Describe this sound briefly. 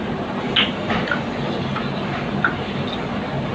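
A person chewing food with their mouth closed: a scatter of sharp, irregular mouth clicks and small crunches over a steady background hiss.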